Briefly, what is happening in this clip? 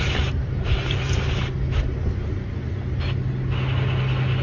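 A steady low mechanical hum at one constant pitch, under a faint outdoor background haze.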